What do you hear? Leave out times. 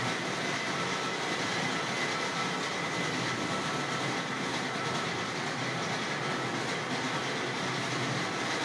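Borewell service truck's machinery running steadily and loudly, with a faint high whine over the noise.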